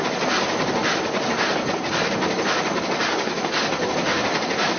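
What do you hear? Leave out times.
Steam-hauled passenger train behind Bulleid West Country Pacific 34046 Braunton running at speed, heard from an open carriage window. There is a steady rush of wheels, rails and passing air.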